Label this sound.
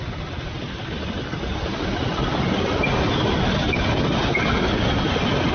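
wind noise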